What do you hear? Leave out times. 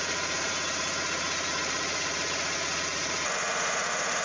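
Stationary engine of a water-well pump running steadily.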